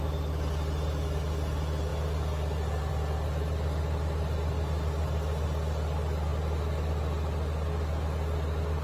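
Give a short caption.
Kubota BX2380's three-cylinder diesel engine running steadily at high revs, driving the front-mounted BX2816 snowblower as it throws snow.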